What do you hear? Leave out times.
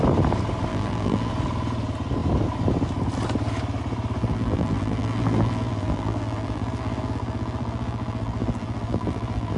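A motor vehicle's engine running steadily while driving over a rough dirt track.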